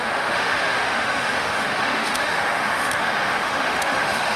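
Jet engines of a three-engined Dassault Falcon business jet as it lands and rolls out on the runway: a steady rush of engine noise with a steady whine.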